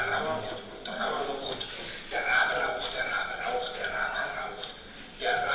cologne, museum ludwig, media works
here: Andreas Fischer - Rabenrohr - Sound Installation 2007
media works at the contemporary art museum ludwig
Cologne, Germany